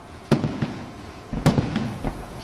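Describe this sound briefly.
Aerial firework shells bursting in a display.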